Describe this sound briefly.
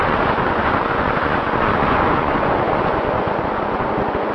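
Onboard sound of an RC model airplane's motor and propeller, picked up by the nose-mounted camera.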